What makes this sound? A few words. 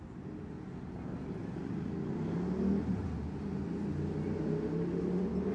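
vehicle engine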